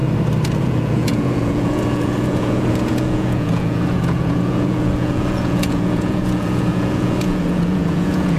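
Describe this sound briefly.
Off-road vehicle's engine running steadily at low trail speed, a constant low drone.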